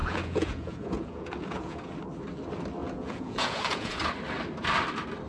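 Rustling and scraping of a folding titanium wood stove kit being unpacked: its carry bag handled and thin metal panels slid out and set down, with two louder scrapes about three and a half and four and a half seconds in.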